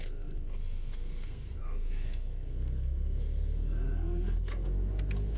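Steady low rumble of a car in motion, heard from inside the cabin, growing heavier about halfway through, with faint talking over it.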